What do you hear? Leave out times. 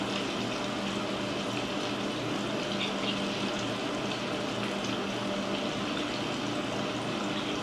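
Battered cauliflower deep frying in a pot of hot grease: a steady bubbling sizzle.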